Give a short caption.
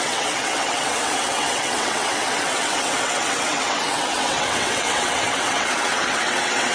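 Dyson Supersonic hair dryer running steadily, an even rush of blown air. The level rises and falls a little as the dryer is moved over the hair.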